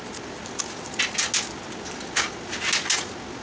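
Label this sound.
backlight strips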